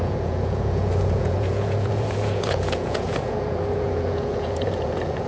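Rustling of a black nitrile glove being pulled onto a hand, with a few light clicks about two and a half seconds in, over a steady low hum.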